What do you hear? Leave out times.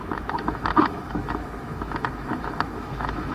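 Airflow rushing over a camera mounted on a hang glider (Icaro RX2) in flight, with many fast, irregular crackling ticks from wind buffeting.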